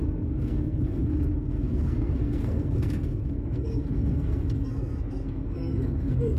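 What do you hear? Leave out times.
Truck cab interior while driving on the highway: steady engine and road rumble.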